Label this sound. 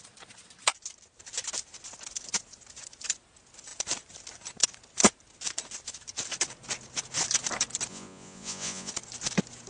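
packing tape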